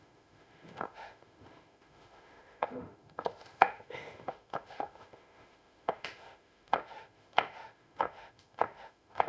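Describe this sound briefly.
Kitchen knife chopping serrano chiles on a wooden cutting board, each cut a sharp knock on the board.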